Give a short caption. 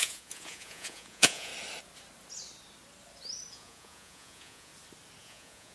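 Stainless steel camp cookware and stove parts clinking a few times with a short metallic ring.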